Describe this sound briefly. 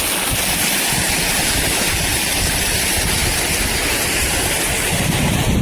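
Shallow rocky hill stream running over stones, a steady rushing.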